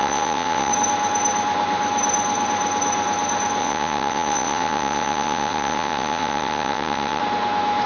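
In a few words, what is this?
lathe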